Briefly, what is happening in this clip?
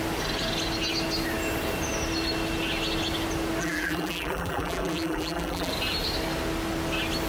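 Outdoor ambience of a steady low hum, with short bird chirps scattered throughout.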